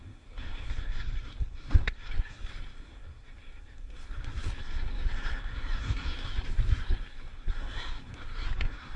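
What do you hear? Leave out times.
Wind buffeting a GoPro microphone while skiing downhill, a constant low rumble, with skis hissing and scraping over the snow.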